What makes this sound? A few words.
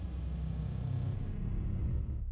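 rumble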